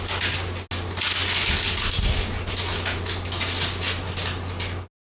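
Quick irregular clicking and tapping, like typing on a computer keyboard, most of the way through, over a steady low hum. The sound cuts out briefly near the start and stops abruptly near the end.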